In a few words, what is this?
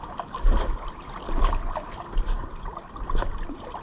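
river water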